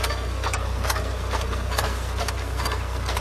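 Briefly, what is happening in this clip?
John Deere tractor's diesel engine running steadily at crawl speed as it pulls a hand-fed mechanical vegetable transplanter, a constant low hum.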